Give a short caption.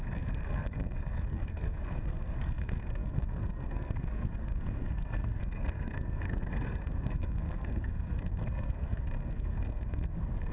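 Steady, loud rush of air over the microphone of a camera mounted on a hang glider in flight, heaviest in the low range. Faint steady high tones run through it.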